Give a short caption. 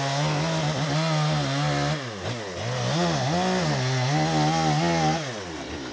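Gas chainsaw cutting into a western red cedar log for a bear carving. The engine revs up and down with each cut and drops back to a lower speed between cuts several times.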